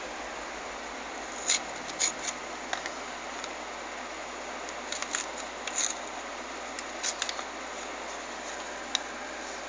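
A foil lens-cleaning wipe sachet handled and torn open with gloved fingers: short sharp crinkles in a few clusters over a steady hiss.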